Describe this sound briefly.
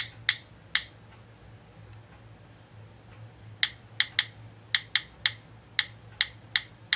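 Key-press clicks of an iPhone-style on-screen keyboard, played through a Samsung Galaxy S2's speaker as keys are tapped.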